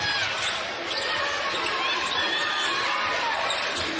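A basketball dribbled on a hardwood court, with many short high sneaker squeaks and a steady murmur from the arena crowd.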